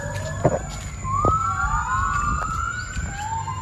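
Gibbons calling: long whoops that overlap one another, each rising and then falling in pitch.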